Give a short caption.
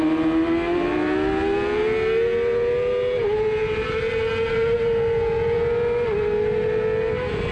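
600-class superbike engine at high revs under full throttle.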